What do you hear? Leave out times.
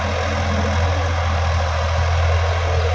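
Sonalika DI-50 RX tractor's diesel engine running steadily while it pulls a rotary tiller through the soil.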